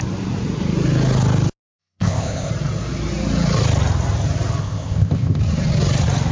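A motor vehicle's engine runs steadily nearby, a continuous low rumble over broad noise. About two seconds in, the sound drops to dead silence for about half a second at an edit.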